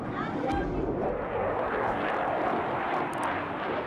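Fighter jet engine roar during a flyby, a loud steady rushing noise that builds about half a second in, with voices under it; it cuts off abruptly at the end.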